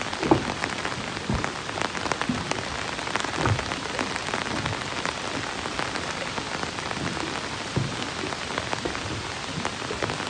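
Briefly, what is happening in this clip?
Steady rain falling, a dense patter of many separate drops.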